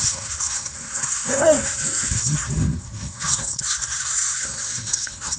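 Two terriers at play, with a short dog vocal, a yip or play-growl, about one and a half seconds in and fainter ones after it, over a steady outdoor hiss.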